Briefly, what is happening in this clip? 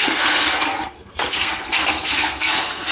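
Cow being milked by hand into a plastic bucket.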